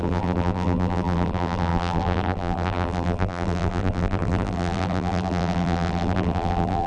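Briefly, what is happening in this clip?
Racing kart engine running at speed, heard from the driver's seat. Its pitch rises and falls slowly as the kart speeds up and slows through the corners, under wind buffeting on the microphone.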